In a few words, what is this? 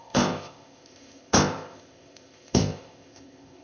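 banging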